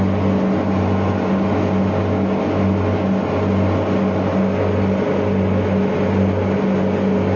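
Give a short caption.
York reciprocating chiller running with a steady mechanical hum and a slight regular pulsing.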